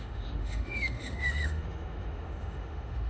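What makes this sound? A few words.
crow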